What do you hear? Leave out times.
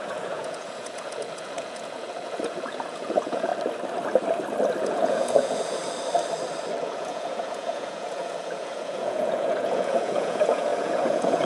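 Scuba regulator breathing underwater.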